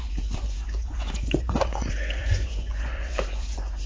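Soft handling noises from rubber Crocs clogs being moved and turned over by hand on a rug: a few scattered light clicks and rubs over a steady low hum.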